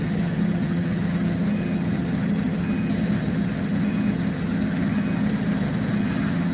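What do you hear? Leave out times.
TBS Discovery quadcopter's brushless motors and propellers buzzing loudly in flight, the hum drifting up and down in pitch as the throttle changes, over a steady high whine.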